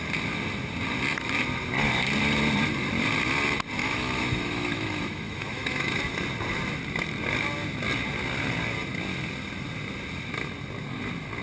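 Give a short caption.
Racing quad (ATV) engines revving hard as the quads are ridden through deep mud, the pitch rising and falling with the throttle.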